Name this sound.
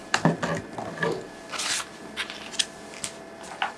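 book pages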